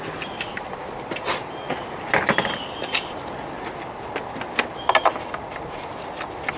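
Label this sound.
liquid pouring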